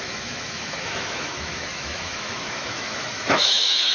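Small electric-motor portable drill rig running, its drill rod boring horizontally into rock with a steady, noisy machine sound. About three and a half seconds in, the sound jumps abruptly to a louder hiss.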